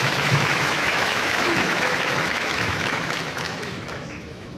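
Audience applauding, dying down over the last second or so.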